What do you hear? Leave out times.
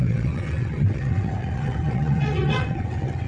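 Low, steady rumble of a Volvo coach's engine and running gear, heard from inside the passenger cabin.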